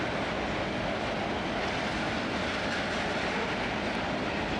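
Freight train of autorack cars rolling past close by: a loud, steady noise of steel wheels on the rails.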